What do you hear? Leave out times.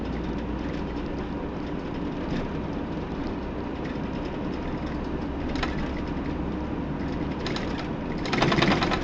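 Hino PDG-KV234N2 city bus heard from inside while running: steady engine drone and road noise with scattered rattling clicks.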